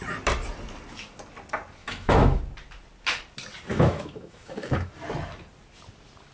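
A wooden bedroom door opening and shutting, followed by several lighter knocks and thumps. The loudest knock comes about two seconds in.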